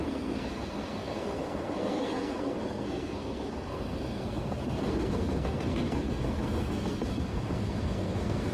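Freight cars (tank cars and covered hoppers) of a passing train rolling by close at hand: steady rumble of steel wheels on rail with scattered sharp clicks, falling away as the last car goes past near the end.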